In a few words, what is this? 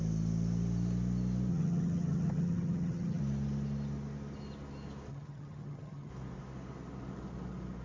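car engine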